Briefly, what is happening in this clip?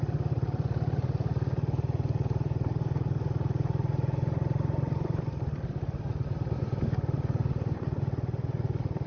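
Motorcycle engine running steadily under the rider while cruising at about 30 km/h, heard from the handlebars.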